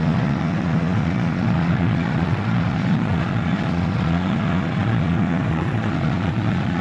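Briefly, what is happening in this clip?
Sonalika DI-50 RX tractor's diesel engine running steadily, heard from the driver's seat.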